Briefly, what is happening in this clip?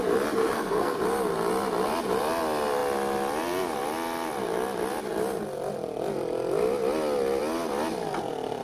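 Toyan FS-L200 inline twin-cylinder four-stroke nitro engine in an RC truck, running through twin upright smokestack exhausts and revving up and down as the throttle is worked.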